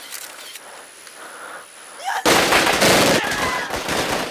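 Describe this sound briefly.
Automatic gunfire.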